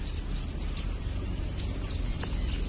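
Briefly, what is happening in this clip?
Steady, high-pitched drone of insects, with a few faint scattered clicks.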